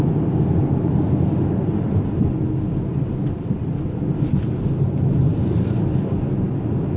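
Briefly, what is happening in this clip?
Low, steady road and tyre noise heard inside the cabin of a Polestar 2 Long Range Dual Motor electric car on the move, with no engine note.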